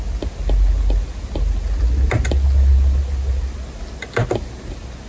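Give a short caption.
Stylus tip tapping and clicking on a tablet's glass screen during short drawing strokes: a scatter of faint ticks.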